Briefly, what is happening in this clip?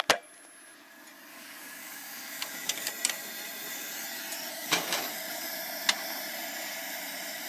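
Steady hiss of a camp stove burner under an aluminium pot of simmering penne in tomato sauce, with occasional light metal clinks.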